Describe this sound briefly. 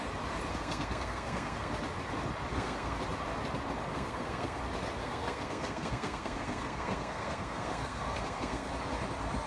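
Indian Railways passenger trains running side by side on parallel tracks: a loud, steady rumble and rattle of coach wheels on the rails, with occasional faint clicks over the joints.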